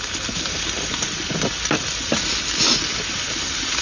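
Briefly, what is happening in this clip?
Meat frying in a pan on a portable gas stove: a steady sizzling hiss.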